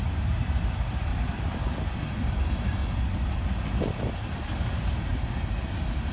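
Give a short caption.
Freight train of covered grain hopper cars rolling past at a steady pace: a continuous low rumble of wheels on the rails.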